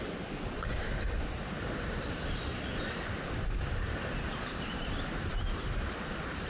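Wind rumbling on the microphone by a creek, with a few faint bird chirps and one short click about half a second in.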